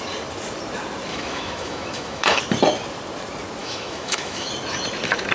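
Arrow shot from a homemade PVC slingbow at a foam archery target: a loud sharp crack about two seconds in and a second about half a second later, then a few lighter ticks. Small birds chirp faintly in the background.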